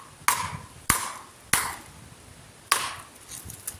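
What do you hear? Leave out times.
Five sharp hatchet strikes chopping down into the ground, each with a short metallic ring: the blade is hitting a buried piece of metal taken for a stone.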